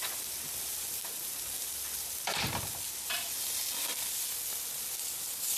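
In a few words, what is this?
sizzling steak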